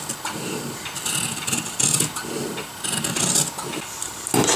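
Scissors cutting through two pinned layers of fabric, linen and cotton, in a run of repeated snips. A louder thump comes about four and a half seconds in.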